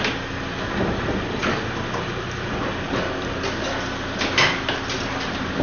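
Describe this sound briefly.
Fortune cookie baking machine running with a low steady hum, with scattered sharp metal clicks and clinks as hot cookies are peeled off its griddle plates and folded.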